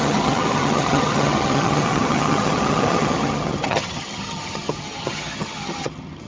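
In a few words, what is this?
power window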